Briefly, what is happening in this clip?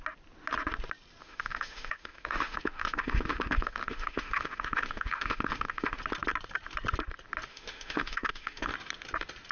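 Irregular crunching and crackling of footsteps through dry fallen leaves, mixed with clicks and knocks from handled gear and the wooden boards of a lookout tower.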